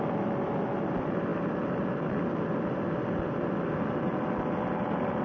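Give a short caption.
Paramotor trike's engine and propeller running steadily in flight, mixed with wind noise, sounding muffled with no high end.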